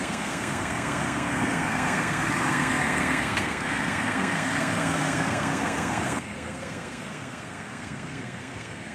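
Road traffic passing close by, with a truck and a three-wheeled CNG auto-rickshaw engine running over steady road noise. About two-thirds of the way through it cuts off abruptly to a quieter steady hiss.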